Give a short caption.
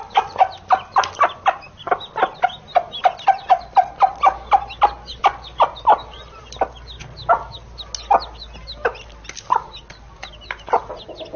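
A broody hen and her newly hatched chicks calling.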